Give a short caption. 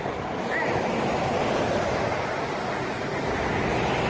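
Matanuska River's fast water rushing steadily, with wind buffeting the microphone.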